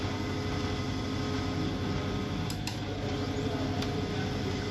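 HP LaserJet 1020 laser printer running a test print cycle: its main drive motor and gear train turn with a steady whir, with one or two brief clicks a little past two seconds in as it tries to pick up the paper.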